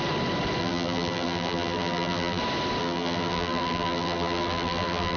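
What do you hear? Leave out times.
UH-60 Black Hawk helicopter hovering, heard from its open cabin door: a loud, steady rush of rotor and engine noise with a constant high whine running through it.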